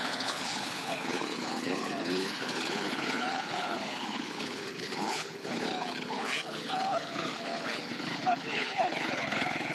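Several motocross bike engines revving, their pitch rising and falling as the bikes ride past, with voices mixed in.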